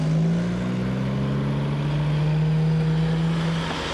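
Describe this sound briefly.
Cars pulling away across a level crossing.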